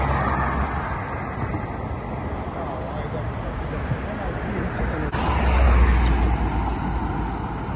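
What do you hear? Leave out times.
Road traffic ambience: vehicles passing several times, each swelling and fading.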